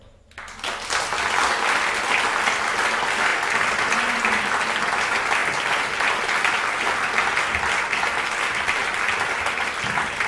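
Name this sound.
applause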